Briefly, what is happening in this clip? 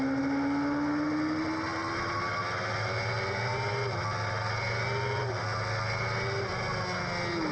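Sport motorcycle engine at high revs on a racetrack, heard from on board over wind rush.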